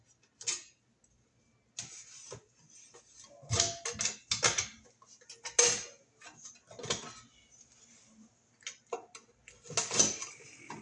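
Screwdriver working the cover screws of a Federal Pacific breaker panel and the panel's metal cover being handled: an irregular run of small clicks, scrapes and knocks.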